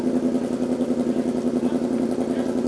Silverstone Circuit, Towcester, UK - day of champions 2013 ... pit lane walkabout ...
day of champions 2013 ... silverstone ... pit lane walkabout ... rode lavaliers clipped to hat to ls 11 ...
England, United Kingdom, 29 August